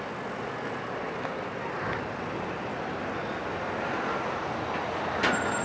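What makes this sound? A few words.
truck engine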